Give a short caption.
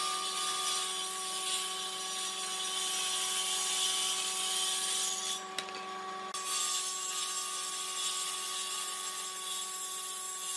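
Table saw of a combination woodworking machine running with a steady motor whine while ripping thin strips of wood.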